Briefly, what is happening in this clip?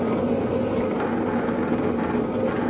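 Electric drill mounted in a drill stand, running steadily with a constant hum as its bit bores through a thin aluminium bracket.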